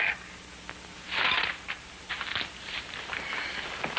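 Rustling and crackling of dry leaves, branches and cloth as a man moves and disentangles himself, with a louder rustle about one and a half seconds in and short crackles near the end.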